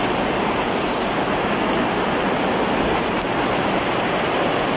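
Steady, even hiss of background noise with no pitch or rhythm, unchanged throughout.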